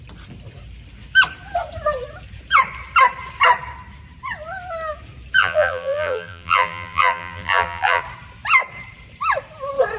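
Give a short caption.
American pit bull terrier barking and yelping in quick runs of several calls each, with a few whines among them and short pauses between the runs.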